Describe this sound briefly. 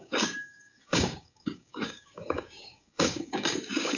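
Long-poled harvesting sickle cutting at an oil palm's crown: a few sharp knocks and snaps as the blade hits and cuts through frond stems.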